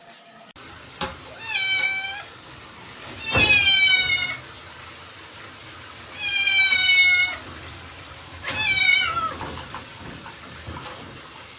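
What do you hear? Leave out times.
A cat meowing loudly in protest at being bathed.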